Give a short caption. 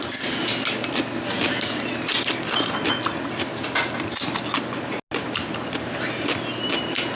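Close-miked eating sounds: crunching and chewing of crispy deep-fried pig's head skin, with irregular sharp crackles as the crackling skin is torn apart by hand.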